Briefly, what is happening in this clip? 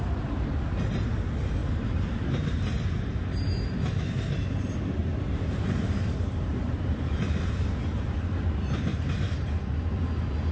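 Freight train cars rolling past in a steady loud rumble, with wheels clicking over rail joints throughout.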